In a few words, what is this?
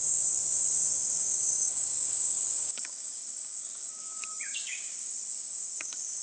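insects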